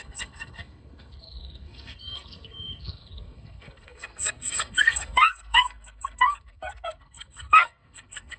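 Shaggy long-haired dog whining in a string of short, high, rising whimpers and yips, about half a dozen between about four and a half and seven and a half seconds in. The dog is shut behind a wooden fence that it cannot get through.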